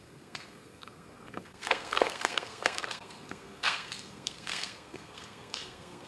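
A string of irregular crunching, crinkling noises in short bursts, loudest about two seconds in and again around four seconds in.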